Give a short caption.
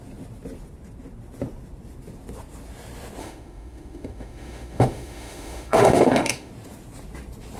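Pliers clicking, gripping and scraping on the plastic screw-on brush cap of a Makita cordless angle grinder, a cap melted and seized into the housing by electrolysis. There are scattered sharp clicks and a knock.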